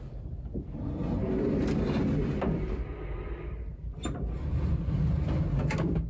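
Rustling and handling noise from someone shifting about in an aircraft cockpit seat, with a few sharp clicks and knocks, the loudest about two and a half seconds in.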